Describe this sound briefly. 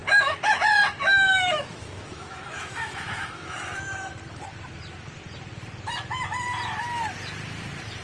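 Roosters crowing repeatedly.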